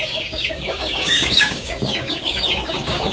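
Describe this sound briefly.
A flock of two-month-old chickens peeping and clucking continuously, many birds at once, with a louder single call now and then.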